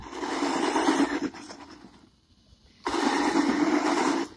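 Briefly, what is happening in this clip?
Hart 20-volt battery RC truck driving on a dirt road in three throttle bursts.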